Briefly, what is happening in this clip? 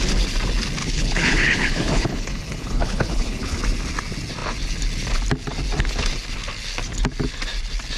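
YT Capra enduro mountain bike descending a dirt forest trail: tyres rolling over dirt, roots and stones, with frequent knocks and rattles from the bike over bumps and wind rushing on the camera microphone.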